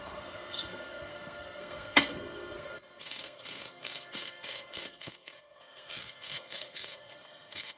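Stick (arc) welding a steel pipe joint: the welding arc crackles in short repeated bursts, about two to three a second, starting about two and a half seconds in. Before that, a faint steady hum and a single click.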